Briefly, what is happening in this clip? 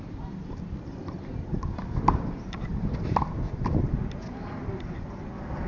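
Handball rally: a series of sharp smacks as a rubber ball is struck by hand and bounces off the concrete wall and court.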